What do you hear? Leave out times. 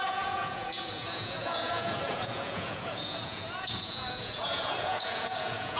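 Basketball game in an echoing gym: the ball bouncing on the hardwood court as it is dribbled, with players and spectators calling out.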